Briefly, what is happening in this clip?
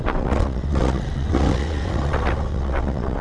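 2022 Indian Chief Dark Horse's air-cooled Thunderstroke 116 V-twin running while the bike is ridden down the road, heard from the rider's seat under heavy wind noise on the microphone.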